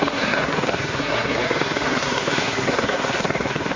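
Helicopter flying close overhead, its rotor blades giving a fast, even, steady chop.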